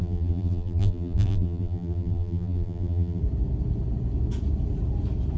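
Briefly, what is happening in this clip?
Airbus A330 taxiing, heard from inside the cabin: a steady low rumble of the engines at taxi power and the wheels rolling, with a few sharp clicks now and then.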